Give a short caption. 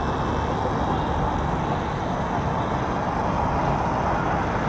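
Steady, even hum of distant road traffic, with no distinct events.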